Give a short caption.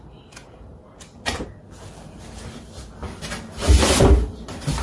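Pages of a scrapbook paper pad flicked through, a series of faint ticks.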